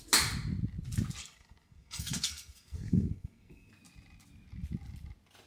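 Footsteps on a debris-strewn floor: half a dozen irregular thuds with some scraping, a second or so apart, with a quieter stretch near the end.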